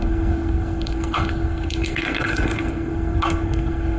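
Eggshell being cracked open and pulled apart over a ceramic bowl: a few light clicks, a quick cluster of shell snaps about two seconds in, and one more click near the end. A faint steady hum runs underneath.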